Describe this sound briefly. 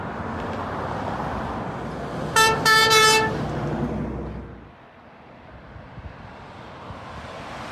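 Road traffic passing.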